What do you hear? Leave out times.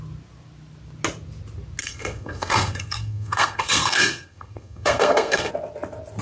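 Hands handling plastic slime containers and packaging: scattered sharp clicks and taps, with crinkling and tearing of plastic, over a faint steady low hum.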